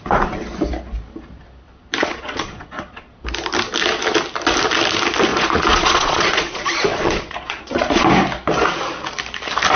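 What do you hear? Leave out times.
Hands unboxing a motherboard: cardboard box and inner tray sliding and scraping, crinkling of the packaging, and a few sharper knocks as box parts are set down on the table.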